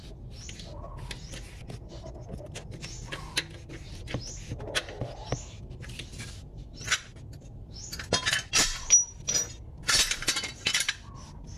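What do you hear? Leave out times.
Wrench working a bolt while a starter motor is fitted under a car, making scattered metallic clicks and clinks.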